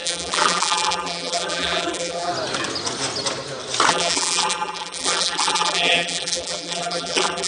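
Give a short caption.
Frontenis rally.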